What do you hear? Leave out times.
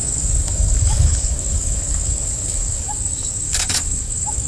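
Insects droning steadily at a high pitch.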